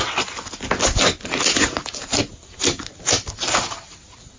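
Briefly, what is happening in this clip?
Hands squishing, pressing and folding a large mass of glossy slime mixed with clay, making sticky crackling clicks in irregular runs with short pauses.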